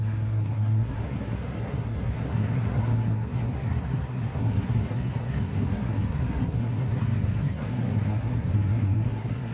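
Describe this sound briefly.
Owner-type jeep cruising at highway speed, heard from inside the cabin: a steady low engine drone that swells and eases, under loud road noise.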